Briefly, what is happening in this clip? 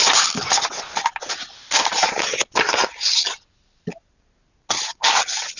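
Papers rustling and being shuffled by hand in a series of short scrapes and crinkles, with a couple of quiet pauses.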